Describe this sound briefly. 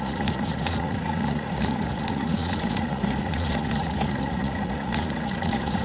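A vehicle travelling at a steady speed: a steady low engine hum under a constant rush of road and wind noise.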